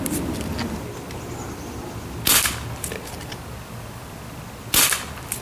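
Beeman P3 (Weihrauch HW40) air pistol firing .22 pellets: two sharp shots about two and a half seconds apart, followed near the end by a quick run of lighter clicks.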